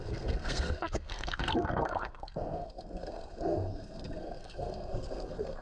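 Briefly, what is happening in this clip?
Moving water gurgling.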